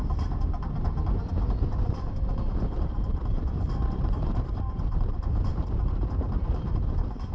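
Polaris Slingshot three-wheeler's engine running steadily under way, mixed with road and wind noise heard from the open cockpit.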